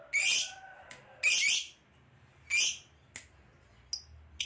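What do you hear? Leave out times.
Masked lovebird calling.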